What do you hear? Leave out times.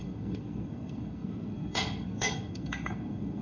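Hand hammer striking red-hot steel on an anvil while riveting the poll of an axe.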